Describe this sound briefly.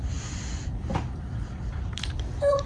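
Axe head stuck in a log being wrenched at: faint scrapes, creaks and light knocks of steel and wood.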